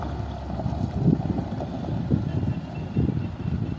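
Pickup truck driving slowly over a dirt yard, its engine running as a steady low rumble, with irregular low surges of wind buffeting the microphone.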